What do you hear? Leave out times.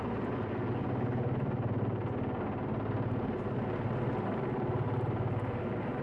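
Eurocopter Puma twin-turbine helicopter running close overhead: a loud, steady drone of rotor and turbines with several even tones, unbroken throughout.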